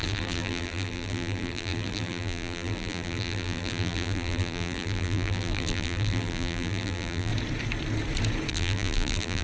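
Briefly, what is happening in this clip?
Bicycle riding along a rough, gritty lane: a steady rumble from the tyres and frame with a grainy crackle and scattered small clicks.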